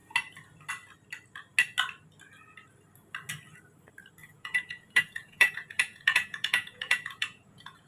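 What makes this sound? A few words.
spoon and glass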